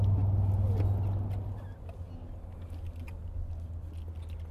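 Outboard motor idling with a steady low hum that drops in level about one and a half seconds in, with light scattered patters and rustles as a muddy cast net is shaken out over the boat.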